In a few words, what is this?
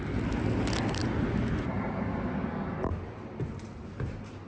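footsteps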